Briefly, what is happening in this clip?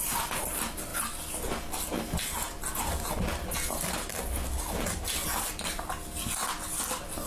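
Freezer frost being scraped off a frosted wire rack with the fingers and crunched between the teeth: a dense, unbroken stream of crisp crackles and scrapes.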